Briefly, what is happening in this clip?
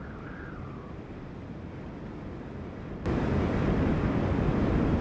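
Hurricane wind.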